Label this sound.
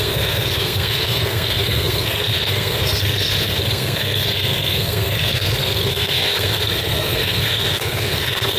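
chicken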